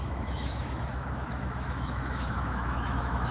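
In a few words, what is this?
birds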